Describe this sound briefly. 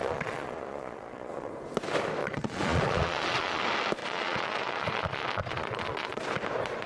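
Aerial firework shells bursting in rapid succession: many sharp bangs close together over continuous crackling, which swells and fades in waves.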